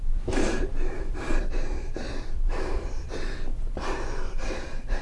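A young man breathing fast and hard in short gasping breaths, about two a second: hyperventilating in a panic attack.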